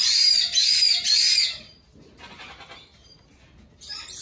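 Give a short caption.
White-bellied caique (a young yellow-headed marianinha parrot) calling in a rapid run of high, shrill, repeated chirps.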